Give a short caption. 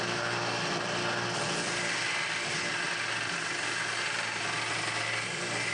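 Narrow benchtop belt sander running with a wooden handle pressed against its belt: a steady motor hum under the rasp of wood being sanded.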